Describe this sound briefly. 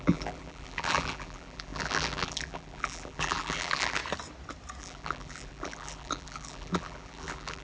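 A person eating fast food: faint chewing and biting, with scattered small clicks and a few soft rustles of the food and its packaging being handled.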